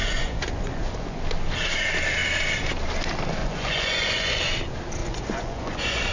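Firefighter breathing through an SCBA facepiece and demand regulator: a rush of hissing air with each breath, about every two seconds, with a few light knocks from gear in between.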